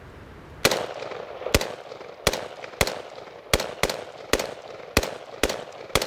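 Semi-automatic fire from an LMT R20 Rahe 5.56 mm AR-15-type rifle: ten single shots at an uneven pace of one to two a second, each with a short ringing tail.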